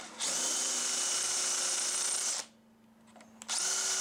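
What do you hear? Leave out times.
Power drill boring out a silicone plug in the back of a car horn's metal housing.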